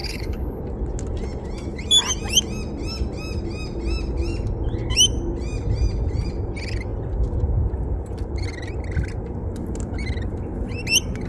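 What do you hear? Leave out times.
Birds chirping and calling: many short, sharp calls scattered throughout.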